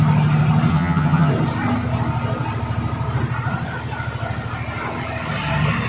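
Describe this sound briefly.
Tata 3118 truck's diesel engine running under way, heard from inside the cab, with road noise.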